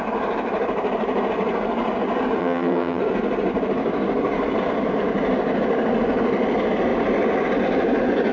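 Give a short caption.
Steam locomotive hauling a train: a steady, loud rush of exhaust and running noise.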